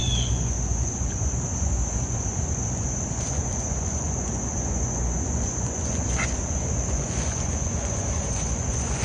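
Steady, high-pitched chorus of insects that runs without a break, with a short falling bird chirp just after the start and again near the end, and a few faint clicks.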